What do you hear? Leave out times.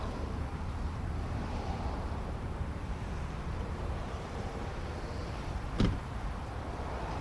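Delta MD-80's Pratt & Whitney JT8D engines at takeoff power during the takeoff roll, heard from across the airfield as steady jet noise.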